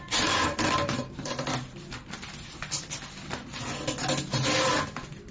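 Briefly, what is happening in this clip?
Adhesive tape pulled off its roll in short rips, with clear plastic wrap crinkling, as wrapped floral foam is taped to a metal ring. The rips come irregularly, a dozen or so, several of them loud.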